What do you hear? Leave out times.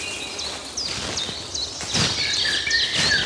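Woodland songbirds singing and calling, many short chirps and hooked whistles overlapping.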